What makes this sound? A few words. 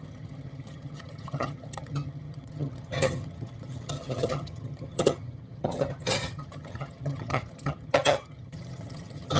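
frying, stirring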